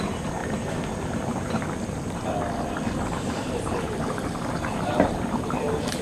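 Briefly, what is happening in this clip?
Coconut milk with jackfruit boiling vigorously in an aluminium pan: a steady bubbling with many small pops.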